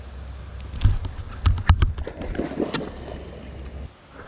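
Sharp knocks and clicks of a baitcasting rod and reel being handled close to the microphone, five or so strong ones between about one and three seconds in, over a low steady rumble. Water splashes as a northern snakehead strikes the chatterbait at the surface.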